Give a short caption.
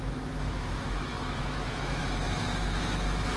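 Vehicle noise heard from inside a slowly moving car.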